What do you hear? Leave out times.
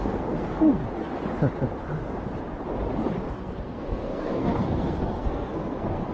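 Whitewater rapids rushing steadily, with wind buffeting the microphone.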